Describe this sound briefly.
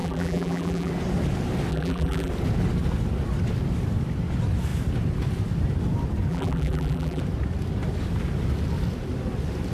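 Wind buffeting the microphone over open water, with the low steady hum of boat engines running.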